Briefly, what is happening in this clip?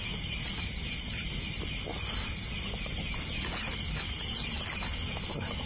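Steady high-pitched chirring of crickets and other night insects, several pitches at once.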